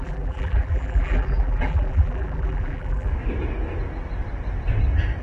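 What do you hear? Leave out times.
Container freight train rolling past, its wagons' steel wheels giving a continuous low rumble with scattered clicks and knocks on the rails.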